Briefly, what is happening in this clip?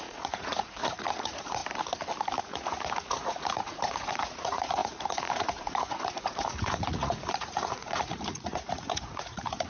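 Several horses' hooves clip-clopping on a tarmac road at a walk, their steps overlapping into a continuous, irregular clatter.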